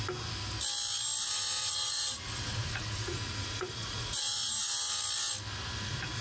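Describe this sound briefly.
CNC band saw blade grinder: a steady machine hum.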